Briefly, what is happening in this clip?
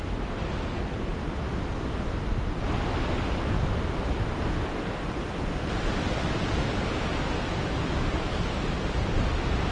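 Hurricane-force eyewall wind blowing hard and without a break, buffeting the microphone.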